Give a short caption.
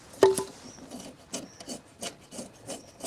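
Hand work on a lawn mower's cutting deck: a new steel blade fitted onto the spindle and its bolt tightened, with a wooden block wedged against the blade.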